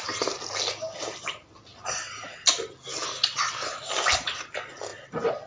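Two people biting, slurping and chewing juicy watermelon flesh, a busy run of wet crunches and sucking noises with a short lull about one and a half seconds in.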